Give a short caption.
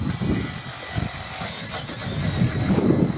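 A saw cutting through a PVC cladding board.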